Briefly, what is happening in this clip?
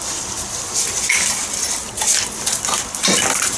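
Hammer and punch driving a rust-seized pin out of a classic Mini rear radius arm: scattered sharp metal knocks.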